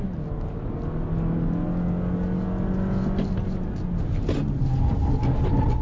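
Toyota Camry 2.5Q's 2.5-litre Dynamic Force four-cylinder engine pulling under acceleration, heard from inside the cabin. Its pitch drops just after the start, as the 8-speed automatic shifts up, then holds fairly steady.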